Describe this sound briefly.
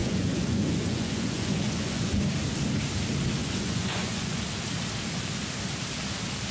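Heavy downpour: a sudden shower of rain hissing steadily on paving and trees.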